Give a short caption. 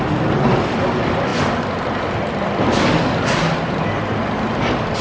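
Wild mouse roller coaster cars running on their steel track.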